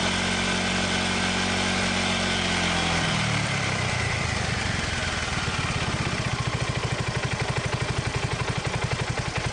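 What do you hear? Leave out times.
2005 Suzuki Burgman 400 scooter's single-cylinder engine idling through an aftermarket MIVV muffler.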